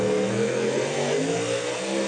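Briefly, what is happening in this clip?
Modified gas-engine pickup truck pulling a weight-transfer sled at full throttle, the engine running hard at high revs.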